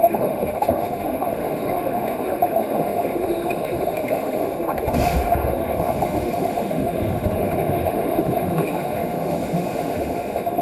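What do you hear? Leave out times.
Underwater bubbling from a scuba diver exhaling gently with the regulator out of his mouth, a steady rush of rising bubbles.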